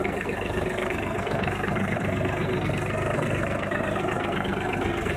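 Farmtrac 45 Smart tractor's diesel engine idling steadily.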